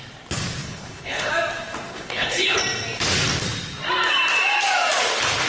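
A volleyball struck hard twice, sharp thumps about half a second in and again just after three seconds. Between and after the hits, girls' voices shout and cheer with high gliding calls as the point is won.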